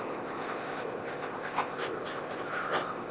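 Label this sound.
room noise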